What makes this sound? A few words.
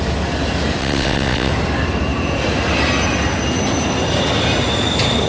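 freight train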